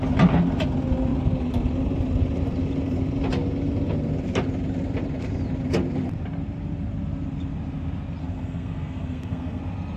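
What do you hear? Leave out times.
Diesel engines of a JCB 3DX backhoe loader and a tractor running steadily while the backhoe loads soil into the tractor's trolley, with a handful of sharp knocks along the way.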